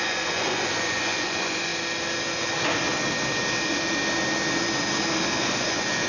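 Steady hiss and hum of a robotic wood-sanding cell at work: sanding machines and dust extraction running. A faint tone wavers in pitch from about two and a half to five and a half seconds in, as the robot arm moves.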